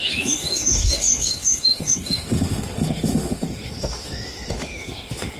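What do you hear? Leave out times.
Small songbirds chirping and singing on and off, in quick series of short, evenly spaced high notes, over scattered low thuds and rustles.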